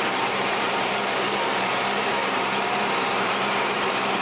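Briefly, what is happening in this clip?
John Deere 3020 tractor's four-cylinder engine running steadily as it pulls a John Deere 336 small square baler through a hay windrow, with the baler's mechanism working behind it.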